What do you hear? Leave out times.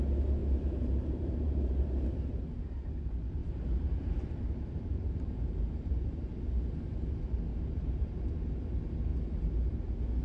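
Steady low engine and road rumble of a vehicle driving through town, heard from inside its cab.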